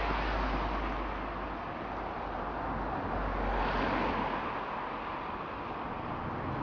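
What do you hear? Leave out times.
Road traffic: cars driving past on the street, the noise swelling and fading a few times as they go by.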